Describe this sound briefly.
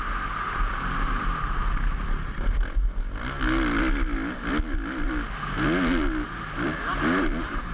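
Motocross bike engine revving hard under racing load, heard from onboard. Its pitch climbs and drops again and again as the rider opens and shuts the throttle and shifts through the gears.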